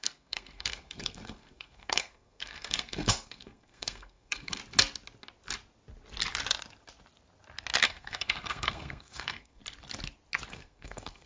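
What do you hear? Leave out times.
Clear slime mixed with small plastic star beads being kneaded, stretched and pressed by hand: irregular sticky crackles, pops and clicks.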